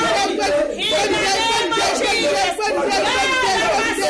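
A woman's voice speaking rapidly and without pause, in fervent prayer.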